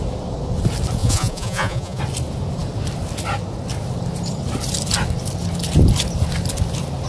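Black Labrador–coonhound mix dog panting while playing on a leafy lawn, with scattered light rustles and clicks. One short low sound about five and a half seconds in is the loudest moment.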